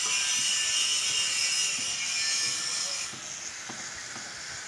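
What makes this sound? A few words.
hiss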